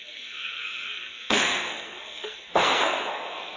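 Two loud firework bangs about a second and a half and nearly two and a half seconds in, each dying away briefly after the blast.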